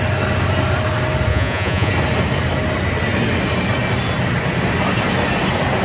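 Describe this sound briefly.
A train running past on the rails.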